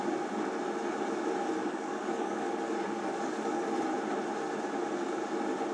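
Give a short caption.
Haas SL30 Big Bore CNC turning center running a program: a steady machine hum with a few held whining tones, even in level and pitch throughout.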